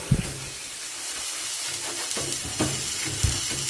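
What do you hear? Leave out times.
Paper towel wiping a wet stainless steel sink, a few soft rubbing strokes and light knocks over a steady low hiss.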